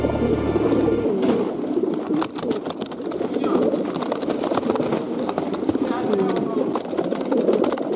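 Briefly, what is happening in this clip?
A large group of racing pigeons cooing together in transport baskets: many overlapping coos that blend into one continuous, steady sound.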